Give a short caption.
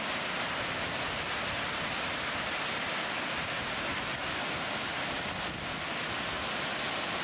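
Emerald Creek Falls cascading over rock slabs: a steady, unbroken rush of falling water.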